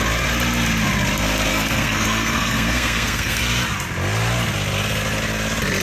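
Engine of a Rokon Mototractor two-wheel-drive motorcycle pulling under load as it crawls uphill in first gear, its pitch rising and falling with the throttle. It eases off about three and a half seconds in and comes back louder about five and a half seconds in.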